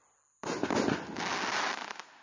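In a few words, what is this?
fireworks cake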